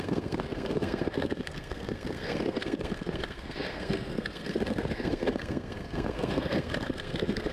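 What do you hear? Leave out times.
Road bike rattling and juddering continuously over rough cobblestones, the frame and handlebars shaking with a dense, irregular clatter.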